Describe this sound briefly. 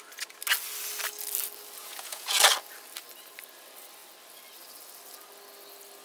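Scrubbing a soapy alloy wheel with a wash mitt and a wheel brush: fast, uneven rubbing and scraping strokes.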